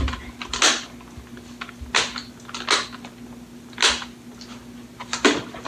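About half a dozen sharp plastic clicks and clacks, roughly a second apart, from a toy Nerf blaster being worked in the hands without firing; it will not shoot because it has not been cocked. A faint steady hum runs underneath.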